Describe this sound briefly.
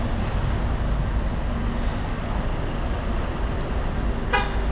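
Steady rumble of city road traffic.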